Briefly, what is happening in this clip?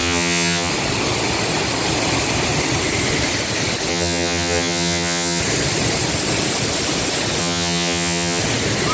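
Waterfall pouring over rock into a rainy-season mountain stream, a steady, even rush of water.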